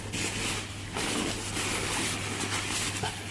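The nylon shell of a Naturehike CW280 goose-down sleeping bag rustling and crinkling in irregular swishes as it is handled and bunched up.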